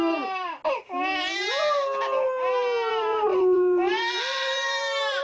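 An infant crying in repeated wails while a greyhound–borzoi mix dog howls along in long, held notes, the two voices overlapping. The cries break off briefly about a second in and then resume.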